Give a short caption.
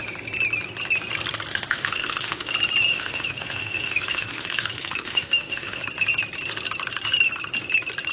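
Long chain of small shot glasses filled with coloured water toppling one into the next: a rapid, continuous clinking of glass on glass. A steady high-pitched tone runs underneath.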